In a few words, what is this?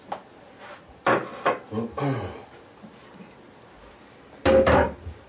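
dishes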